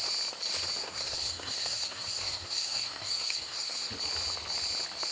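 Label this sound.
cicada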